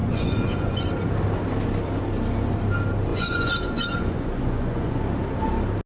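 Electric rack-railway train running, heard from on board: a steady low rumble with a high wheel squeal about three seconds in. The sound cuts out for a moment near the end.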